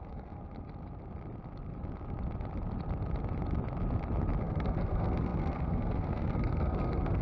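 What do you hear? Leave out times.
Motorcycle cruising on a highway.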